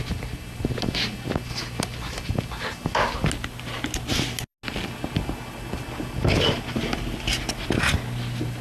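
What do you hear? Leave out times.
Irregular footsteps, knocks and thumps in a small room as someone runs after a pet, with the rustle and bumping of a handheld phone being jostled.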